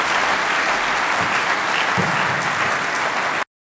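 Audience applauding, a steady dense clatter of many hands that cuts off suddenly about three and a half seconds in.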